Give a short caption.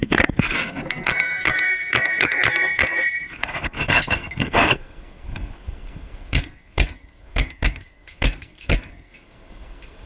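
Paintball marker shots: sharp pops in quick irregular volleys.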